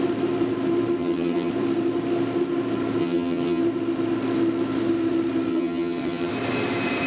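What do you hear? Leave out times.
Krone Big X 700 forage harvester's V8 engine running under load while chopping maize, with a tractor engine running alongside.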